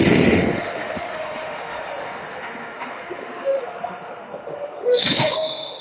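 Indoor volleyball match in a gym hall: a loud noisy burst in the first second, then a steady wash of hall noise, and a short loud burst about five seconds in followed by a thin steady high tone.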